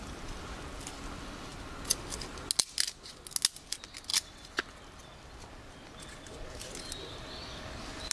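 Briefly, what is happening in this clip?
Small wood fire of split kindling burning between two half-logs, crackling with scattered sharp pops.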